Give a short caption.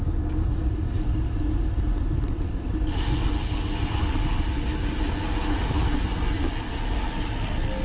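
Wind buffeting the camera microphone and rolling noise from riding along a paved path, a steady low rumble.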